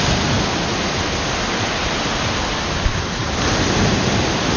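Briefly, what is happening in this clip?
Ocean surf breaking and washing up the sand in a steady hiss and rush, with wind buffeting the microphone in a low rumble.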